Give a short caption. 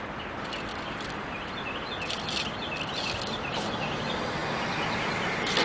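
Steady outdoor traffic noise from a parking lot.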